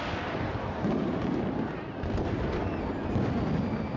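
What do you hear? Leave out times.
Fireworks display.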